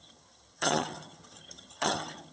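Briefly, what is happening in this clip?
Axe chopping through the sheet-steel cab of an old FNM truck.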